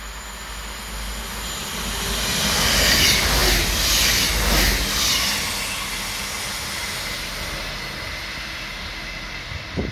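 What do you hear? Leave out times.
Pair of VT646 diesel multiple units (Stadler GTW) passing through at speed without stopping.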